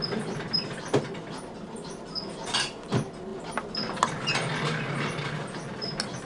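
Bakery workroom sounds: a few sharp knocks and taps over a low, steady machine hum. Short, high chirping squeaks recur every second or so.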